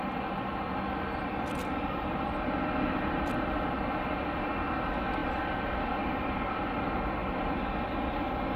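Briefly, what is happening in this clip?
Jet aircraft engines running steadily: a constant drone carrying a whine of several held tones, with no rise or fall in level.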